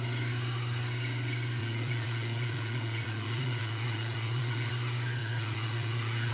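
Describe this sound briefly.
A wood lathe runs with a steady motor hum while a wooden block is pressed against the spinning stock.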